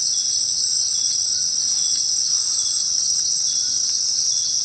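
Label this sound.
insects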